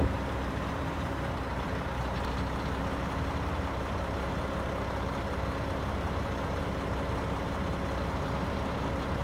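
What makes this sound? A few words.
truck engine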